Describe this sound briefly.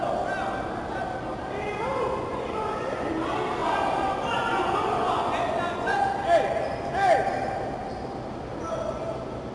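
Basketball game sounds in an echoing gym: a ball bouncing on the hardwood court under a steady hubbub of overlapping voices.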